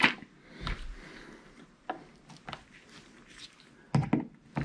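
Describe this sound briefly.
Ratcheting screwdriver clicking rapidly as it drives the mounting screws of a light switch into its electrical box.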